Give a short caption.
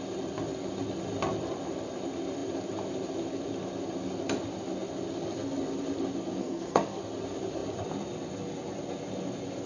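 Gulab jamun dough balls sizzling steadily as they deep-fry in hot oil, with a few clinks and knocks of a perforated metal skimmer against the pan.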